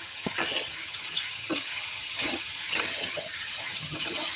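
Metal spoon scraping and stirring grated coconut and sugar in an iron kadhai over a fire: irregular scrapes over a light sizzle as the filling cooks.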